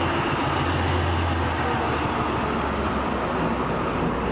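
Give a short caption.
DB VT 12.5 diesel multiple unit departing.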